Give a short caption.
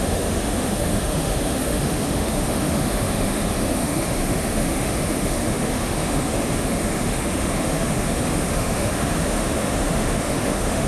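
Water pouring over a concrete river weir's spillway: a steady, even rush of falling water.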